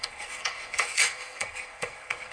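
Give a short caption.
Plastic casing of an Xbox One console clicking as it is pressed together by hand: a series of sharp clicks.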